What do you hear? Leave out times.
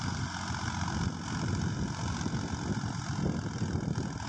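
Solis 4415 tractor's diesel engine running steadily under load as it pulls a tillage implement through the soil.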